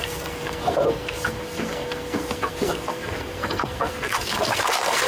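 Hooked asp splashing at the water's surface beside the boat as it is played in to the landing net, on and off at first and heaviest from about four seconds in.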